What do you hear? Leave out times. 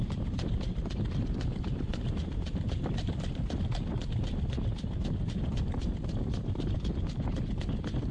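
Horse's hooves clip-clopping steadily on a gravel road as it pulls a training cart, over a steady low rumble.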